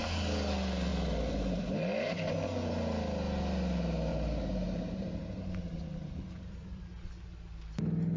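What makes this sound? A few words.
car engine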